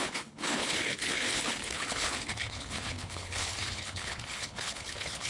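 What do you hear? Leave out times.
Baking paper being handled, crinkled and folded.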